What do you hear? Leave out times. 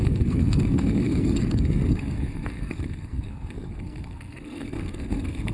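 Mountain bike ridden over a rough, snowy trail: wind rushing over a handlebar-mounted camera's microphone, mixed with the rumble of the tyres and frame. It swells and eases as the speed changes.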